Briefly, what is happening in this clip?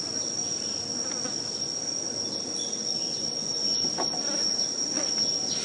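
Insects droning outdoors: a steady, faint, high-pitched whine, with a few brief scratchy rustles scattered through it.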